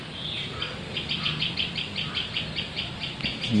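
A small bird in the background calling a rapid, even series of faint high chirps, about seven or eight a second, starting about a second in.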